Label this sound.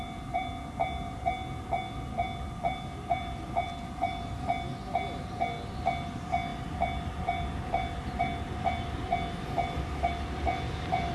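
level crossing bell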